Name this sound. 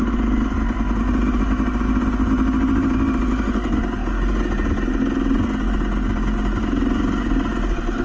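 motorcycle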